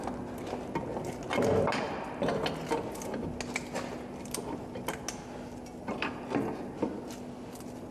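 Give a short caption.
Irregular metallic clicks and knocks from hand tools and front suspension parts as the drive shaft is put back into the hub and the suspension is reassembled, over a faint steady hum.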